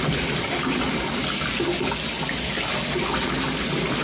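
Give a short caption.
Kitchen faucet running steadily into a bowl of water in a stainless steel sink, with small splashes and ticks as crappie fillets are rinsed and rubbed clean by hand under the stream.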